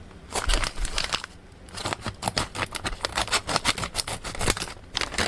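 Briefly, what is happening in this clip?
Hands handling plastic food-storage containers: many sharp clicks and taps of lids being pressed, snapped and set down, with scraping of plastic and stretches of crinkling from a foil treat bag.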